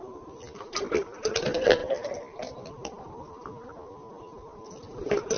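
Thick milkshake poured from a stainless-steel mixer jar into glass bottles, in two spells, about a second in and again near the end, with light clicks and knocks of the jar on the bottles.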